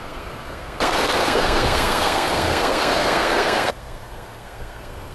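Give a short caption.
Creek water rushing steadily through a shallow riffle.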